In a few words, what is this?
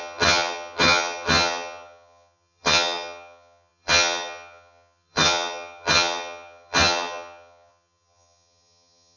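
pistol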